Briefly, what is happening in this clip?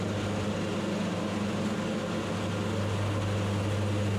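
Wood-Mizer portable band sawmill running steadily at a constant pitch, its band blade sawing lengthwise through a log in one continuous pass.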